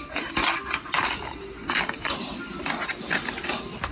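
Plastic DVD case being handled, with a disc pressed onto its centre hub: a string of irregular sharp clicks and snaps.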